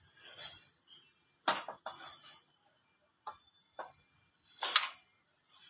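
Hand tools and metal engine parts clinking and knocking, with a few short scrapes, as a mechanic works by hand on a tractor's diesel engine around the turbocharger. The clinks come irregularly, the loudest about four and a half seconds in.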